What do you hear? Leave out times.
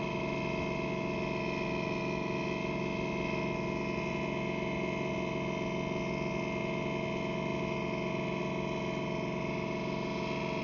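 The engine of a river boat running steadily while under way: a constant, unchanging drone.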